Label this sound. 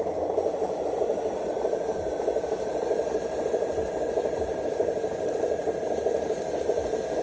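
vehicle horn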